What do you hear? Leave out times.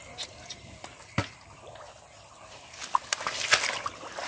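Hands and feet splashing and squelching in shallow muddy water.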